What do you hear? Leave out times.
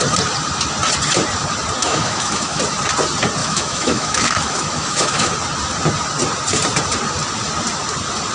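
Steady low hiss and hum of outdoor background, with a faint steady tone and short sharp clicks or chirps now and then.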